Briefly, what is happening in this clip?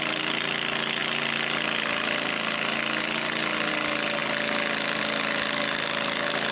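Tractor engines running steadily: a John Deere 317 garden tractor and the farm tractor moving the weight-transfer pulling sled behind it.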